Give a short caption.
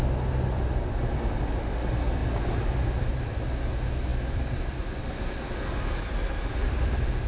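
Car driving on a dirt road: a steady low rumble of engine and tyres.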